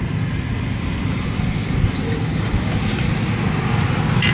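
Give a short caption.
Light, irregular metallic clicks of wheel nuts being fitted by hand onto the hub studs of a tractor's front wheel.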